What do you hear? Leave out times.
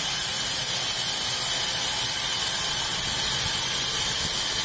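Horizontal band sawmill running, its blade cutting lengthwise through a log. It makes a loud, steady, high hiss with no breaks.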